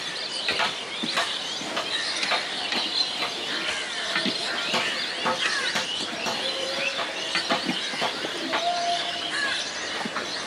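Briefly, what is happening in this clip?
Small birds chirping steadily.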